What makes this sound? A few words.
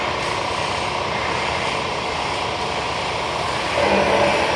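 band saw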